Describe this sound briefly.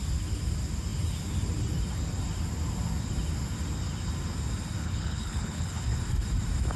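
Evening chorus of crickets and other insects, a steady high chirring, over a low rumble.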